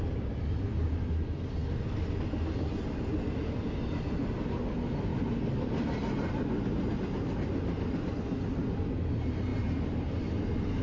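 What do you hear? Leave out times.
Double-stack intermodal well cars rolling past: a steady, loud run of steel wheels on the rails.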